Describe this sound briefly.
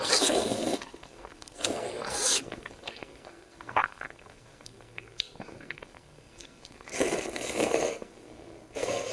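Close-miked eating of hot and sour noodles.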